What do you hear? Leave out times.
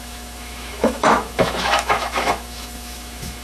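600-grit sandpaper glued to a small steel bar, stroked quickly back and forth to polish the damaged corners of a steel three-jaw lathe chuck jaw.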